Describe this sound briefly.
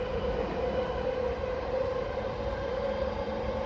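Running noise inside an E231 series 0-subseries commuter train car.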